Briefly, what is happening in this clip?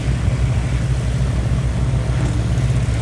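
Gyroplane engine and propeller running: a loud, steady low thrum with a fast, even pulse.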